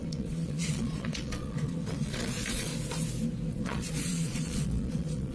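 Ballpoint pen writing on a sheet of paper: a handful of short, scratchy strokes over a steady low hum.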